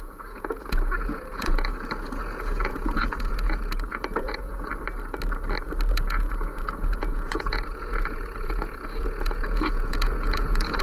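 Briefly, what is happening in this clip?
Rumble and rustle of handling and wind noise on a handheld camera's microphone as it is carried along a woodland footpath, with frequent sharp clicks and knocks.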